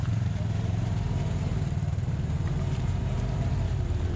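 Side-by-side UTV engine running steadily under way, a loud low drone that holds an even pitch.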